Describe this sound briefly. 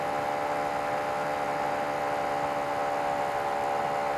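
O.S. FT-120 Gemini II twin-cylinder four-stroke glow engine running steadily in flight, heard close up from on board the model.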